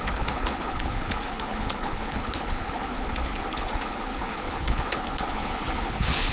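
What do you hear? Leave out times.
Computer keyboard typing: a quick, irregular run of key clicks as a line of text is entered, over a low steady background rumble.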